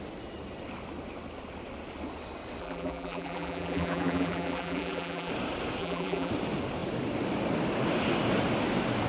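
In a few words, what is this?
wind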